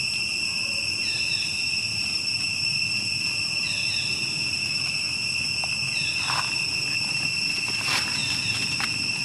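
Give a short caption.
Insects calling in a steady high-pitched drone, one unbroken tone with overtones.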